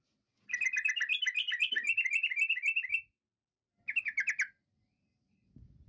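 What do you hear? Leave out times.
Yellow-vented bulbul (trucuk) singing.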